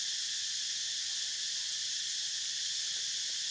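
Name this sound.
insects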